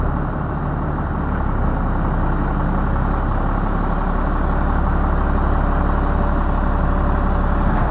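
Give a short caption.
Diesel engine of a 2006 Freightliner M2 rollback truck running steadily while the hydraulic rollback bed is brought down from its tilt to level, with a few light clicks along the way.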